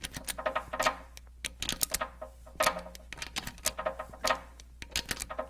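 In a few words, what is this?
ratchet wrench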